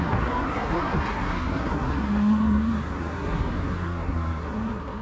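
A motor vehicle passing close by, its low engine hum swelling to its loudest about halfway through and then fading, over a steady rush of traffic noise.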